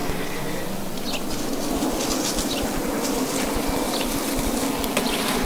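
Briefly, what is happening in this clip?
Steady low insect buzzing, with scattered light clicks and rustles of leaves and stems as green beans are picked by hand from the vines.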